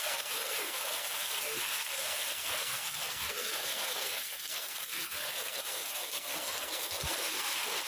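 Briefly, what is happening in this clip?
Heavy rain falling in a steady hiss.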